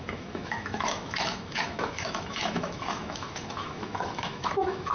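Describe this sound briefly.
Dogs' claws clicking and tapping lightly on a hardwood floor in scattered runs.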